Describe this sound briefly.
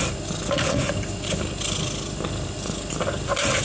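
A kitten purring faintly and steadily. A few short scraping noises break in.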